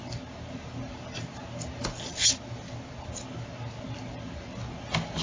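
Hands handling ribbon and a small stocking-covered craft piece while pressing a glued ribbon end in place: faint, scattered clicks and rubbing.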